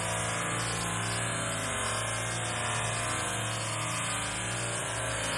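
Small waterfall: creek water pouring over a granite ledge and splashing into the pool below, a steady rush with a low rumble underneath.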